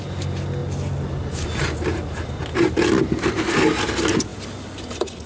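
Metal scraping and rubbing as a wrench works a drain plug out of the tractor's transmission housing, with irregular clicks between about one and a half and four and a half seconds in, over a low steady hum that fades about four and a half seconds in.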